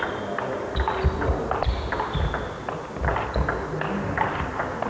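Table tennis rally: the ball clicking again and again off bats and table, with short high squeaks of sports shoes on the wooden hall floor.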